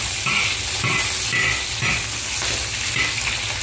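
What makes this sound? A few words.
stir-frying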